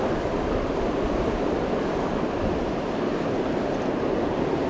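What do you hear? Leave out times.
Fast, shallow river rushing over rocks in riffles: a steady, even rush of water.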